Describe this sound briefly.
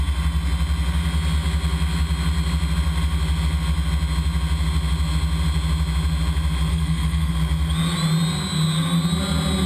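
Quadcopter's electric motors and propellers, heard from a camera mounted on the craft: a steady whine over a loud low rumble.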